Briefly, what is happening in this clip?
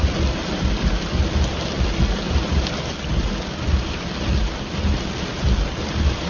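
Heavy rain pouring steadily, with a low rumble underneath throughout.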